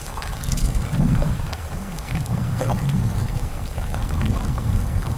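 Lakeshore ambience: water lapping against the rocks, with a low, uneven rumble of wind on the microphone. All sound cuts off abruptly near the end.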